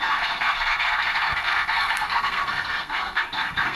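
A steady scratching, rubbing noise made of many fine ticks, with no speech over it.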